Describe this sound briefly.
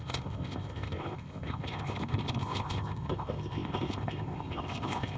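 Sped-up cabin noise of a Taiwan High Speed Rail 700T train pulling away and gathering speed: a steady low rumble crowded with rapid clicks.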